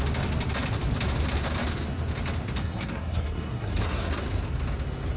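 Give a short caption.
Ride noise inside a moving bus.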